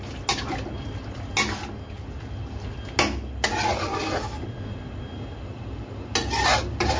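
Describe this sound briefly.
Metal spatula scraping and clanking against a stainless steel wok as a saucy seafood stir-fry is stirred, with a steady low hum underneath.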